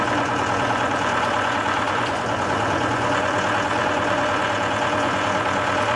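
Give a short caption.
Tractor engine running steadily under load, driving a PTO post hole auger that bores into clay soil.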